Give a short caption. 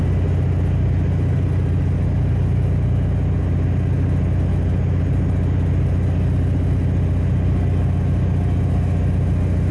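Engine of an old diesel railcar running steadily under way, heard from inside the passenger saloon as a deep, constant drone.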